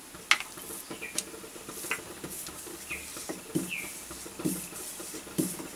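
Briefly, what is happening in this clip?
Wooden rolling pin rolling out a small round of luchi dough on a marble board.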